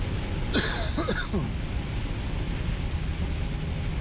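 Steady low rumble and hiss inside a truck cab on a wet motorway in rain: the engine and the tyres on the wet road. A short vocal sound about a second in.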